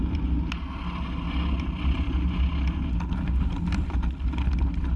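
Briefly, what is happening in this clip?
Rumble and wind buffeting on a camera mounted on a mountain bike being ridden over dirt tracks, with frequent small knocks and rattles as it jolts over the rough ground.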